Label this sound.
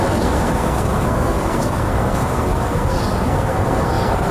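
ambience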